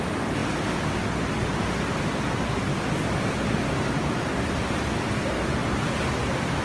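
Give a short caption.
Steady rushing noise of a whirlpool hot tub's jets churning the water.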